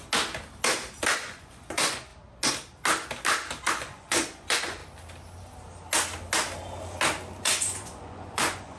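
Mallet knocking apart a plastic shelving unit, striking its frame joints in a string of sharp knocks about two a second, with a brief pause about halfway through.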